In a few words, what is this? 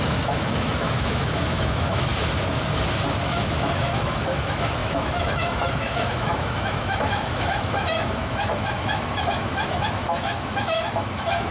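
steam train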